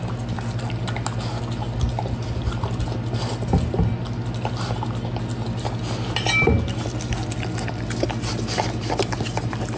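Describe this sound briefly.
Rottweiler puppy eating and licking from a stainless steel Yeti dog bowl: many small clicks and clinks of tongue and teeth on the metal.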